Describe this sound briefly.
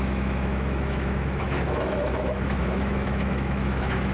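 Excavator diesel engine running steadily under load. A hydraulic whine comes and goes as the boom and bucket move, while the bucket scrapes through soil and crushes brush with occasional cracks.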